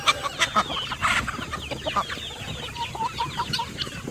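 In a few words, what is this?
chicken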